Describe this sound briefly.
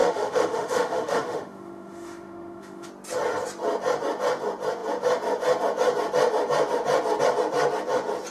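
A hand tool cutting the wood of a mandolin neck in quick back-and-forth strokes as the neck is carved down to depth.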